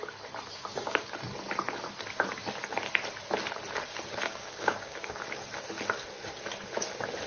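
Hot oil sizzling and crackling around a bhatura deep-frying in a steel pan, with many small pops scattered through.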